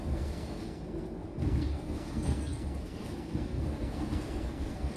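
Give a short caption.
Scania K230UB single-deck bus heard from inside the cabin while under way: its five-cylinder diesel engine running steadily, with road noise and occasional short knocks and rattles from the body.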